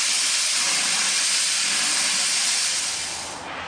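Steam hissing loudly and steadily from Garratt G42, a 1926 Beyer, Peacock 2-6-0+0-6-2 narrow-gauge articulated steam locomotive standing in steam. The hiss cuts off sharply about three and a half seconds in, leaving a quieter outdoor background.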